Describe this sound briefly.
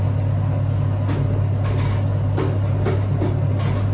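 A steady low hum runs throughout.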